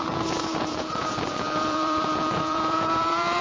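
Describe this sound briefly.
2009 BMW S1000RR's inline-four engine at race pace.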